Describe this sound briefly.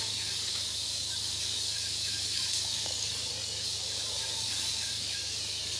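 Steady high-pitched drone of insects in the forest.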